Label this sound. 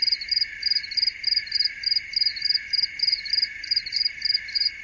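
insects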